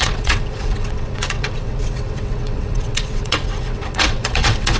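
Irregular sharp plastic clicks and snaps from a laptop's screen bezel being pressed and clipped back onto the display lid, with two loud snaps near the end.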